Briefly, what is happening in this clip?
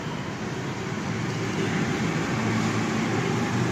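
Bull Power 565 Turbo tractor's turbocharged diesel engine running steadily.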